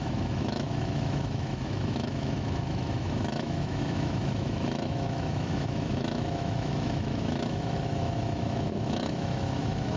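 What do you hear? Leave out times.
Many motorcycle engines idling together in a stationary pack, a steady mixed engine drone.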